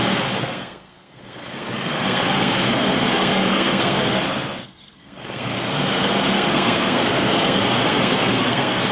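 Four-burner LPG flame gun firing with a loud, even rushing noise, in three long blasts that die away about half a second in and about four and a half seconds in, build back up, and cut back near the end.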